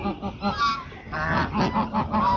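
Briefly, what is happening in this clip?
Domestic grey geese honking, with many short calls overlapping.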